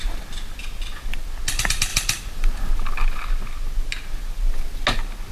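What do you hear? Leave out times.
Paintball markers firing.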